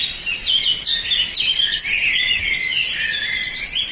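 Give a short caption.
Many small birds chirping at once, a dense, unbroken chorus of short high chirps and trills.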